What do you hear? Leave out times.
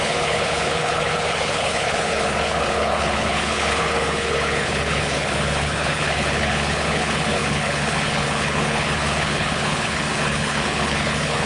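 Bobcat S250 skid steer loader running, its turbocharged diesel engine at a steady speed while the machine drives about and works its loader bucket.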